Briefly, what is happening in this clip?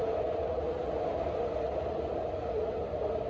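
Inside a BART Legacy A2 car at speed: a loud, steady rumble of wheels on rail.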